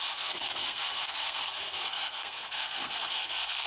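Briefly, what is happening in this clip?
Spirit box, a radio scanner sweeping rapidly through the stations, giving out steady hissing static chopped into quick even steps.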